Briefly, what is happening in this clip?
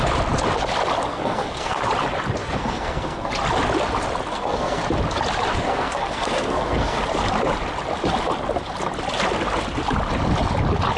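A sit-on-top kayak being paddled on open sea: paddle strokes and water splashing and slapping against the hull, with wind buffeting the microphone in gusts.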